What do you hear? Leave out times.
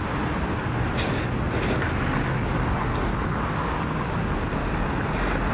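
Steady, loud low rumble of heavy vehicle noise.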